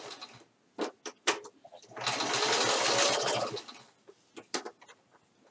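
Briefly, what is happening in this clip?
Electric sewing machine stitching a buttonhole, running in short spurts.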